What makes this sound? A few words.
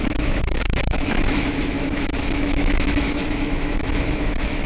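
bus engine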